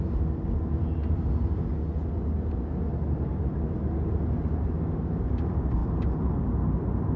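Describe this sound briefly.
Steady low rumble of a car being driven: engine and tyre noise on the road.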